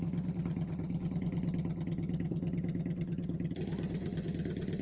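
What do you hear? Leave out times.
2017 Victory High-Ball's V-twin engine idling with a steady, even beat.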